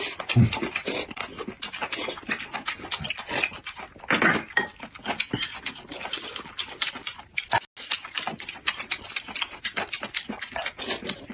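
Noodles being slurped and chewed: a steady run of wet slurps and smacking chews, with louder slurps about four seconds in and near the end.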